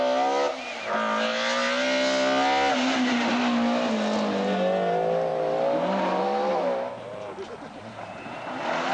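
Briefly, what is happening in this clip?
Rally car engine revving hard under acceleration, pitch climbing.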